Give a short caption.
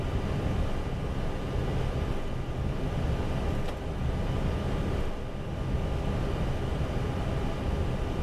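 Steady noise inside an Airbus A320 cockpit while taxiing after landing. A constant low rumble from the engines at idle and the airflow, with faint steady whines on top.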